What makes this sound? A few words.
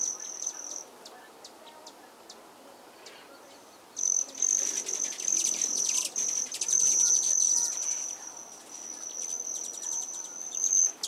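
insect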